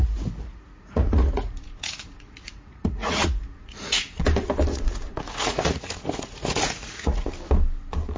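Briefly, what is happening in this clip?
Cardboard trading-card box and cards being handled: irregular rustling, scraping and light knocks as the box flap is pulled open and its contents are slid about.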